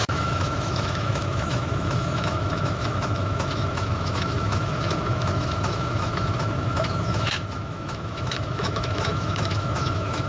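Small scattered clicks and taps of a screwdriver turning brass gib adjusting screws into a small lathe's cross slide, with one sharper click about two-thirds of the way through. A steady low hum and a faint whine sit underneath.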